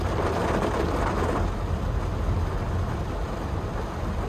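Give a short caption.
Rain falling on a Honda Brio hatchback's roof and windscreen, heard from inside the car, over a steady low rumble of engine and road.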